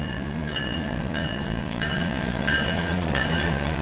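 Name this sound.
freight train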